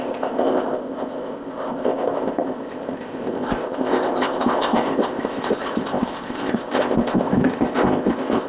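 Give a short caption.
Hoofbeats of a harnessed horse trotting at speed, a rapid, even clatter.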